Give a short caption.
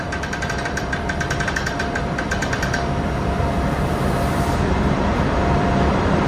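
Grain pouring out of a Timpte hopper-bottom trailer's opened gate into the unloading pit: a steady rushing hiss that grows gradually louder as the gate is cranked open, over a steady low hum of machinery.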